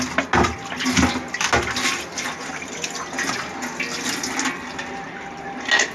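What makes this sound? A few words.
pressure cooker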